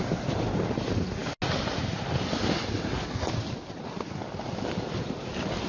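Steady wind rushing over the microphone outdoors, with a brief cut-out about one and a half seconds in and a single sharp click a little later.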